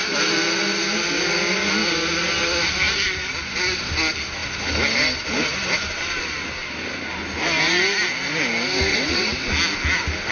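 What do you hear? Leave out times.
Motocross bike engines running hard, several at once: their notes rise and fall with throttle and gear changes, over heavy wind rush on a helmet-mounted camera.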